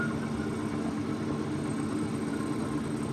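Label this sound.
lathe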